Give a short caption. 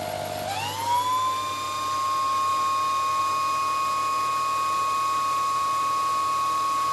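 Corded Black & Decker drill spinning an unloaded wind turbine generator's shaft through its chuck.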